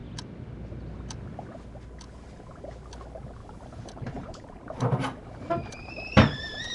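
Kitchen handling sounds over a low steady rumble: small knocks, a short clatter of dishes being taken from a cupboard shelf about four and a half seconds in, then a sharp clink near the end. A steady high tone starts just before the clink and carries on.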